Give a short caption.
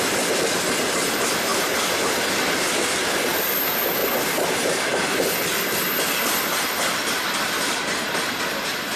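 Freight wagons (covered hoppers and open gondolas) of a freight train rolling past, a steady loud rattle and clatter of wheels over the rails, with thin high-pitched squeals now and then.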